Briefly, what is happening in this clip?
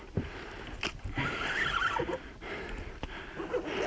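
A man gasping and breathing hard.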